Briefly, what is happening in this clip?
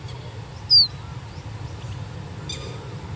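Birds calling outdoors: scattered short high chirps.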